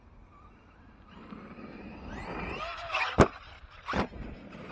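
Electric RC truck's motor whining as it speeds up and slows. A sharp crack about three seconds in, the loudest sound, is followed by a second knock about a second later.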